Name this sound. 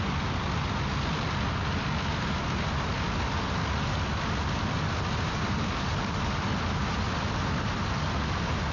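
combine harvester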